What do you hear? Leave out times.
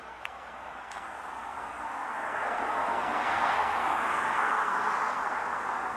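A car driving past on a nearby street.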